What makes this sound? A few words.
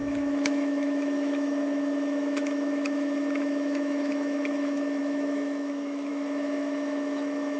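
hum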